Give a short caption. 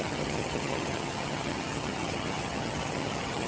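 Steady rush of stream water flowing among rocks and boulders.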